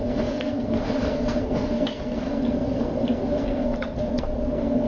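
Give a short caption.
King crab claw shells being cracked and picked apart while eating, a run of irregular sharp clicks and cracks of shell and utensils, over a steady hum.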